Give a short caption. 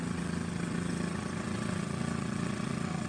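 Portable fire pump engine running hard under load, a steady note with strong harmonics.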